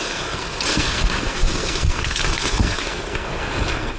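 Corn leaves rustling and brushing against a person pushing into the rows, with a few sharp crackles scattered through it.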